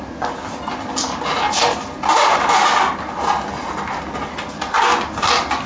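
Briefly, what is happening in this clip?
Fingers rubbing and pressing tubular gluing tape, still under its clear plastic backing film, along a carbon Zipp 808 rim.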